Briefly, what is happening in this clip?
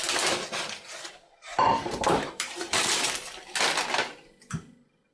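Baking parchment crinkling and rustling while a round pan-baked loaf is moved onto a stainless wire cooling rack.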